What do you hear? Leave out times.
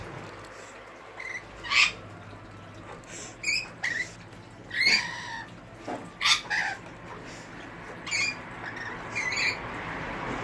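Rainbow lorikeets giving short, shrill squawks, about a dozen at irregular intervals, as they feed on pear from a hand.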